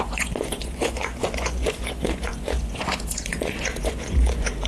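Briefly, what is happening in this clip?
Close-miked chewing of a breaded mozzarella corn dog, the crumb coating crunching in the mouth.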